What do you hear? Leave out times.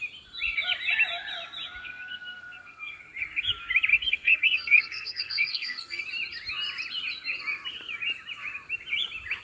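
A chorus of many small forest birds chirping and twittering without a break, quick high notes overlapping, with a few lower calls now and then.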